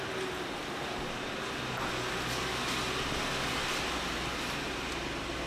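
Toyota Land Cruiser 100 Series engine running steadily with a low hum as the SUV is driven into a garage.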